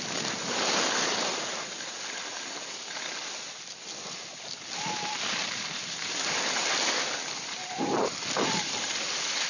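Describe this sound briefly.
Skis carving and scraping over packed snow on a groomed slope.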